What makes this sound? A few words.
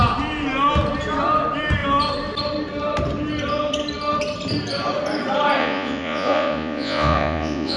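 basketball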